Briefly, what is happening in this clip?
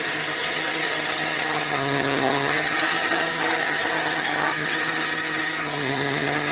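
Small O.S. nitro engine in an RC monster truck idling steadily while it is being tuned, its pitch sagging briefly a few times.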